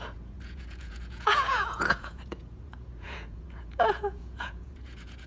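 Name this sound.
gasp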